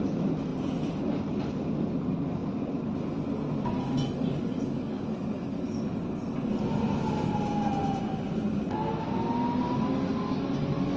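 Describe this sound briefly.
Ride inside a VMZ-52981 trolleybus in motion: a steady low rumble of the running vehicle with scattered rattles of the body.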